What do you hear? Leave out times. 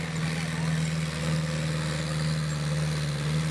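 LS farm tractor's diesel engine running at full power, pulling a competition sled and pouring out black smoke.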